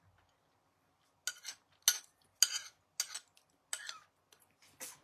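Metal spoon scraping and clinking against a ceramic plate as flan is cut and scooped, about seven short sharp strokes in a row.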